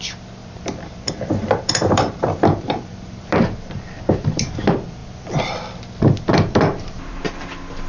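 Irregular knocks and metallic clicks from a Yost 4½-inch bench vise being worked as 130 lb braided fishing line is clamped in its jaws, over a faint steady low hum.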